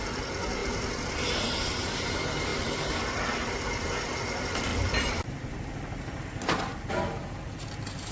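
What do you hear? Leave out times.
Valve-grinding machines running steadily, with abrasive grinding wheels working on steel engine valves.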